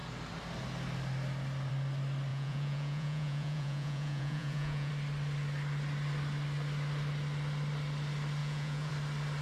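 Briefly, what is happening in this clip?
Mahindra Thar's engine held at steady revs while its wheels spin in deep wet sand.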